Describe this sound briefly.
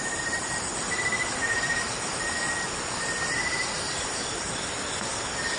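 Night insects, crickets among them, chirring steadily, with short faint high chirps recurring now and then over a steady rushing hiss.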